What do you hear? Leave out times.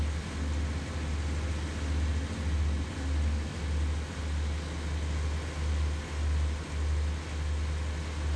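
The standing diesel express train idling.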